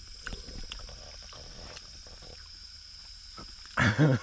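A steady high insect drone over a quiet background with a few faint clicks, then a man's voice breaks in loudly about four seconds in.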